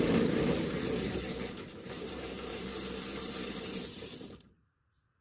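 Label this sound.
cordless ratchet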